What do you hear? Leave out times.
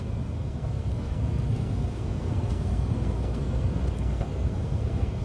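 Steady low rumble of a moving lorry heard from inside its cab, its engine and tyres running on a wet road, with a few faint clicks.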